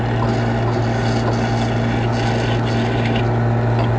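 Benchtop drill press running with a steady hum as its bit drills a screw hole through a welded steel hinge piece clamped in a vise.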